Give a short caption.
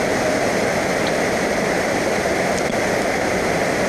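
Steady rushing of flowing water.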